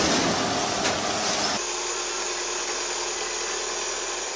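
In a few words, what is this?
excavator engine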